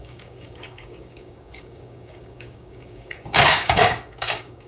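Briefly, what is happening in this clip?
Tape and paper being handled on a homemade balloon pop-it: scattered soft crinkles and clicks.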